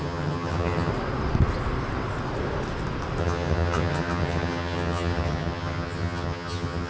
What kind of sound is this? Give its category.
Sound effects > Human sounds and actions